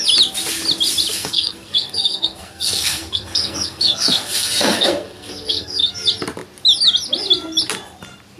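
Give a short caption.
Several baby chicks peeping: many short, high-pitched chirps that fall in pitch, in quick succession throughout. A few brief rustles break in.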